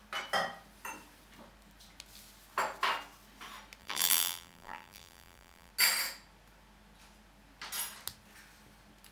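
Hands handling a marker pen and folded paper on a wooden tabletop: a string of short clicks, taps and brief scrapes, the loudest a little over four and about six seconds in.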